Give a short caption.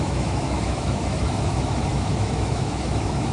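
Harvester's engine and threshing machinery running at a steady drone while seed pours from its unloading spout onto a pile.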